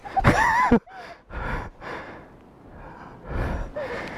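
A person breathing hard after a fall or struggle. About half a second in there is a short pitched vocal cry that rises and falls, and heavy breaths follow.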